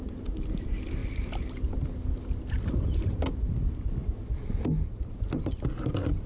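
Kayak paddle working in the water and knocking against the plastic hull of a sit-on-top kayak, over a low rumble. Sharp knocks come in the second half.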